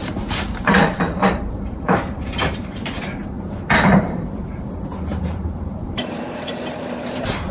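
Slippered footsteps shuffling and scuffing on a wooden kitchen floor close by, with a dozen or so irregular light knocks and scrapes.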